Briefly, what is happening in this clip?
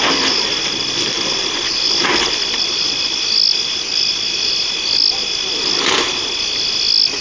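Night insect chorus: crickets trilling steadily.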